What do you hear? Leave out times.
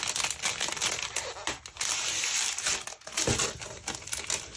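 Scrapbook paper sheets and their packaging being handled and shuffled: a continuous crinkling rustle with many small sharp taps.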